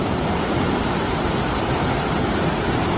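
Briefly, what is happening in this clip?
Fast mountain river rushing through rapids over boulders: a steady, unbroken whitewater rush.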